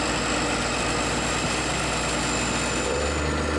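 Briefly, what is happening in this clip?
Diesel tractor engine running at a steady speed.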